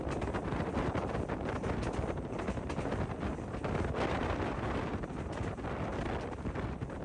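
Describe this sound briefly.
Passenger train running at speed, heard from beside the carriage: a steady rumble of wheels on the rails mixed with wind rushing over the microphone.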